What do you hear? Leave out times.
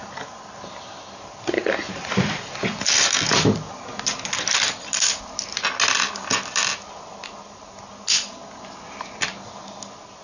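Small plastic LEGO pieces clicking and clinking as a battle droid minifigure is put together and pressed onto a plate on a wooden tabletop: scattered light clicks and short rattles.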